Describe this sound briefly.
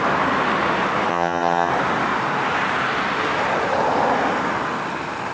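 Massey Ferguson 640 combine harvester running as it cuts wheat, a steady mechanical drone that swells as the machine draws nearest and eases off again.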